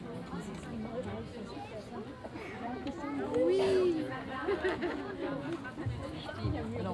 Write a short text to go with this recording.
On a small square during the weekly market of the village. The sound of church bells and the dense crowded market atmosphere. international village scapes - topographic field recordings and social ambiences